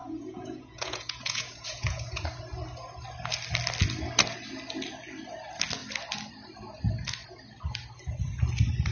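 Clear plastic coin-album pocket pages crinkling and rustling in short bursts, with a few sharp crackles, as they are handled and a finger presses on the coins through the pockets. A low rumble of handling noise comes in near the end.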